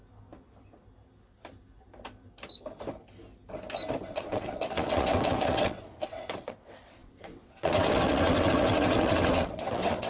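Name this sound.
sewing machine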